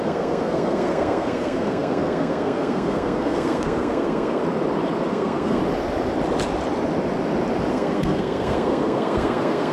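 Fast-flowing river water rushing and sloshing around an angler wading through the current, a steady wash of water noise with a few faint ticks.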